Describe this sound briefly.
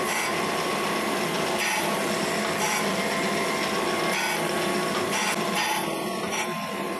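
Cam grinder wheel wet-grinding an intake lobe of an FE Ford solid roller camshaft.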